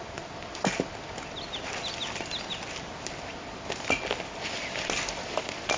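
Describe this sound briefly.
Hatchet chopping into a dead fallen log.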